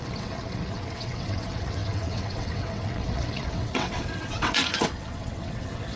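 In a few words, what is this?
coin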